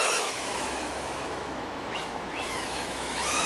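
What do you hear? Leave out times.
FTX Vantage 1:10 brushless RC buggy's 540-size brushless motor whining as it drives, the high whine climbing and falling in pitch with the throttle.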